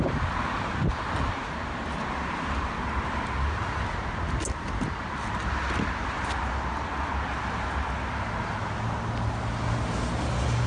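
Steady outdoor background noise with some wind on the microphone, broken by a couple of knocks near the start and a few sharp clicks midway as the Aston Martin DB9's driver door is unlatched and swung open. A low hum builds near the end.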